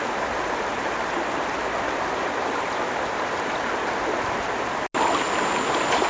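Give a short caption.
Shallow river running over stones, a steady rush of water.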